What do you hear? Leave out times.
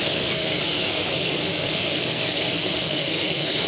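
Aero L-29 Delfín jet trainer's single Motorlet M-701 turbojet and rushing airflow heard inside the cockpit in flight: a steady, even roar with a constant whine.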